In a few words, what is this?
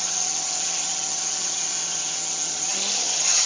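spray gun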